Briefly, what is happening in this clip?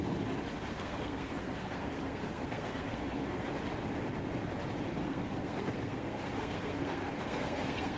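Coal hopper cars of a CSX unit coal train rolling across a steel truss bridge.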